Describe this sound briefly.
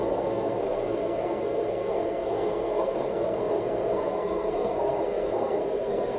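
Inside a LiAZ 5292.67 natural-gas city bus pulling away from a stop.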